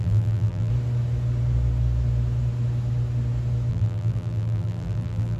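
A steady low mechanical hum with an even hiss, unchanging throughout.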